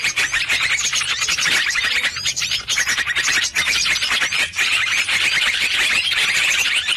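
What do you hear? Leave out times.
Loud lure recording of yellow-vented bulbul (trucuk) calls for trapping birds: dense, continuous, rapid chattering.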